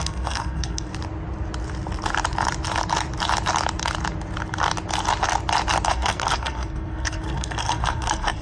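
Plastic cheese-powder sachet crinkling and crackling in quick, irregular bursts as it is squeezed and shaken empty into an instant-noodle cup, busiest in the middle.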